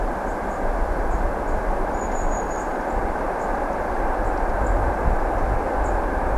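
2TE10MK twin-section diesel freight locomotive approaching from a distance: a steady low engine rumble with no horn or other sudden sounds.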